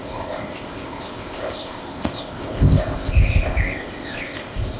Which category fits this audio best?
Soundscapes > Nature